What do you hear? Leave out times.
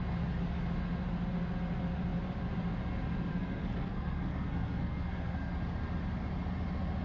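Heavy diesel semi-truck engine idling steadily, a continuous low drone with a constant hum.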